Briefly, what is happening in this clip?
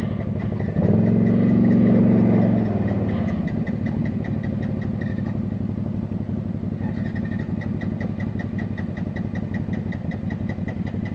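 Quad bike (ATV) engines running as the machines crawl through deep water.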